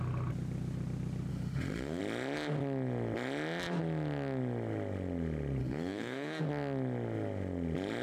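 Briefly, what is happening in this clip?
BMW F30 328i's N20 turbocharged four-cylinder through a Fi Exhaust valvetronic catback and catless downpipes, with the exhaust valves open.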